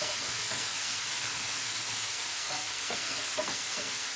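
Chopped tomato, onion and ginger-garlic paste sizzling steadily in a little oil in a nonstick frying pan, with scattered scrapes and taps of the spatula as the mixture is stirred.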